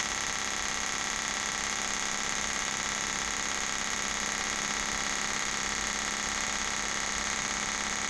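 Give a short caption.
TIG welding arc under an enclosed nozzle, laying a bead along an outside-corner joint on sheet steel.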